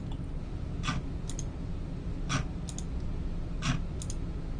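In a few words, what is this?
computer mouse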